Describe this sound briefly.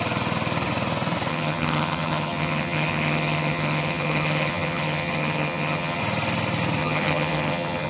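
Eicher 188 18 HP mini tractor's diesel engine running steadily under load as it pulls a loaded sugarcane trailer across soft, muddy ground.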